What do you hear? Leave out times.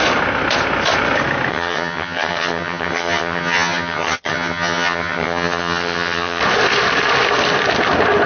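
Diesel engines of a backhoe loader and a wheel loader running under load while working gravel.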